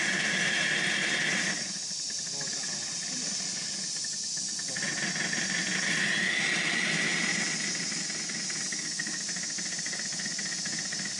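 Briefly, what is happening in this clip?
Miniature live-steam locomotives running in steam.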